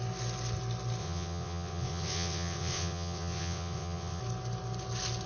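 A steady mechanical hum with a few constant tones runs throughout. Over it come faint, brief rustles of a disposable plastic glove and silicone spatula working stiff powdered-milk dough in a glass bowl.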